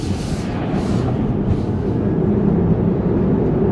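Steady road and tyre noise heard inside the cabin of a Tesla electric car driving along, with no engine sound.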